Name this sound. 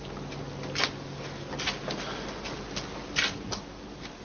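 knocks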